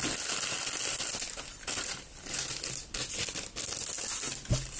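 Thin clear plastic bag crinkling and rustling as it is handled and opened, an irregular run of small crackles.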